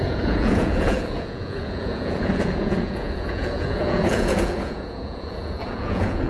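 A train passing close by: a loud, steady low rumble that swells and eases in waves and begins to fade near the end.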